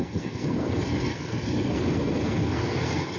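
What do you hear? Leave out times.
Kubota DC-93 rice combine harvester running under load as it cuts and threshes rice, its engine and machinery making a steady, heavy mechanical noise.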